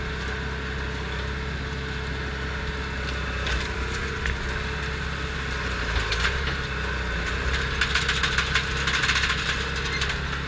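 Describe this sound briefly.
Crawler bulldozer's diesel engine running steadily under load, heard from inside its cab, with repeated surges of cracking and splintering as brush and wood are crushed ahead of the blade.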